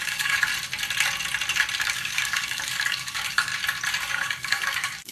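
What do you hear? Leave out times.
Hot oil sizzling and crackling as filled spring-roll-wrapper pastries deep-fry in a pot.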